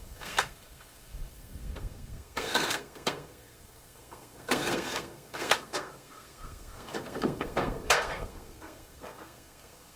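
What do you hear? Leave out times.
Irregular metal clanks, rattles and scrapes from hands and tools working on the sheet-metal back of a clothes dryer, loosening the power-cord clamp and working the cord free.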